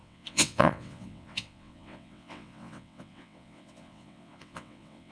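An old steel chisel working at the seal of a 35 mm washing machine drum bearing, giving a few sharp metallic clicks and scrapes as it levers at the seal edge, the loudest about half a second in. A steady low hum runs underneath.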